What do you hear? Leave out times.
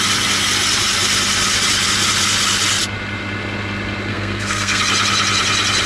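A wood lathe turning a piece of dar wood while a tool scrapes the spinning surface. The rasping is lifted off a few times, and a steady motor hum runs underneath.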